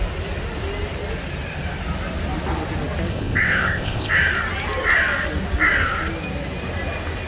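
A crow cawing four times in an even series, harsh calls a little under a second apart, starting about halfway through.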